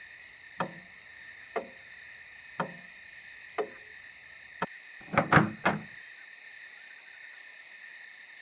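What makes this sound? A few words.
clock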